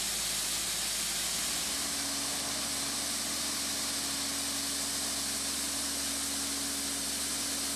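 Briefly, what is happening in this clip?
Trackless MT7 articulating sidewalk tractor running steadily as its front power angle sweeper's rotary brush sweeps sand and debris off a concrete sidewalk, an even engine hum under a broad hiss.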